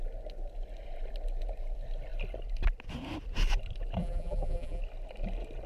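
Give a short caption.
Sea water heard underwater.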